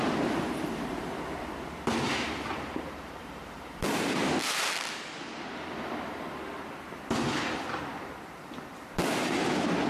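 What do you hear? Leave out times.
A Wolf Howling 2-inch, 9-shot consumer firework cake firing.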